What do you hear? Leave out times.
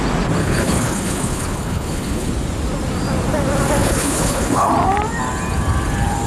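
Outdoor savanna ambience dominated by insects buzzing, with high hissing that swells and fades a few times, and a few brief chirps and wavering calls in the background.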